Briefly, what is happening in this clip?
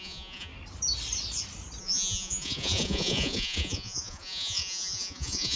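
Small garden songbirds chirping and chattering without a break in high, rapid notes.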